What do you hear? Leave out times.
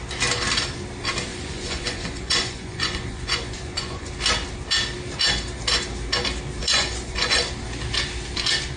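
A hand ratchet with a hex (Allen) bit ticking in short runs as it turns in a bolt of a motorcycle engine guard, with metal clinks of the tool on the bracket.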